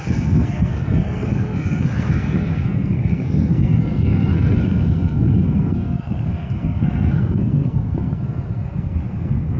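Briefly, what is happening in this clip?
Electric motor and propeller of a Dynam Albatros radio-controlled biplane in flight: a faint whine that rises and falls in pitch with the throttle, under a louder low rumble.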